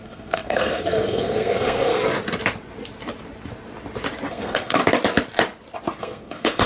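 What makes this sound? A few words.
cardboard box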